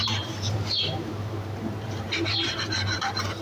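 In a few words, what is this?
knife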